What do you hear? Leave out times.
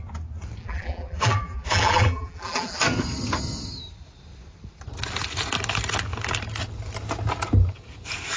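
A cast iron skillet clanks against metal S-hooks as it is lifted off a wall rack.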